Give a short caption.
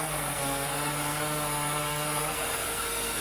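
Vertical band saw mill cutting through a large meranti log.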